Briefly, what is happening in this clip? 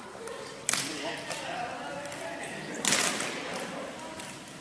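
Floorball shots at goalkeepers.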